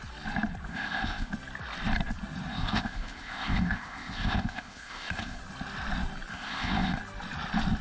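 Splashing footsteps of someone wading through shallow water, a step about every second, over a low rumble of wind on the microphone.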